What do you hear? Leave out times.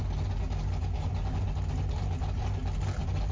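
A 1963 Chevrolet Impala drag car's engine idling loudly and steadily, heard from inside the cabin.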